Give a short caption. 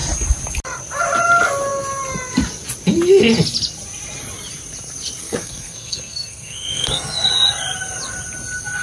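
Rooster crowing faintly.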